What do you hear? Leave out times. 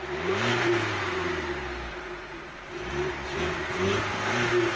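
VW Polo 9N's 1.4 petrol four-cylinder engine heard at the exhaust tailpipe, likely through its stock silencer, being revved from idle.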